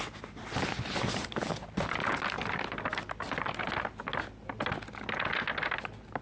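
Paper pages of an old Chilton's repair manual being flipped through, rustling in quick flicks, loudest in two stretches about one and a half seconds in and near the end.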